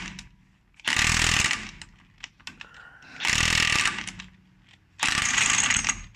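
Impact gun hammering on a tight front axle nut in four short bursts with brief pauses between, set to speed 3 to try to break the nut loose.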